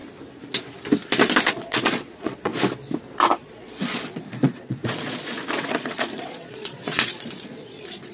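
Irregular rustling and light clicks from hands handling a plastic jar and sorting small fish in a steel plate, with a few sharper clatters around two, four and nearly seven and a half seconds in.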